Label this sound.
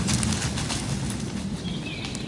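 footsteps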